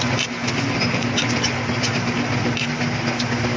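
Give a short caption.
A motor vehicle engine running at idle, a steady low hum, with scattered sharp crisp clicks from water apples (tambis) being bitten and chewed.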